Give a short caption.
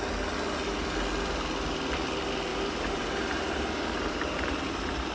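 Shark IQ RV1001 robot vacuum running steadily as it cleans, a continuous even whirring noise.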